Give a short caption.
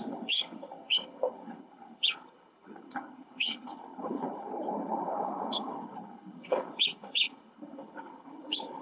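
House finches at the nest: short, sharp, high chirps scattered through, many in quick pairs, while the male feeds the begging nestlings. A low, noisy sound swells and fades in several stretches underneath.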